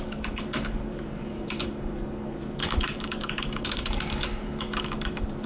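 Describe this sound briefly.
Computer keyboard typing: irregular runs of quick keystrokes, including many backspace presses, with pauses between the runs. A faint steady hum runs underneath.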